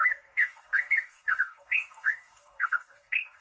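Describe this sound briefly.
Yellow-vented bulbul singing.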